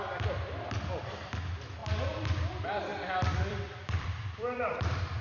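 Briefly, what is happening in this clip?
A basketball dribbled on a court.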